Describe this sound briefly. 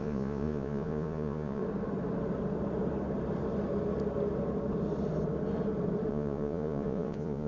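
Steady low engine hum with a few fixed tones, holding unchanged throughout.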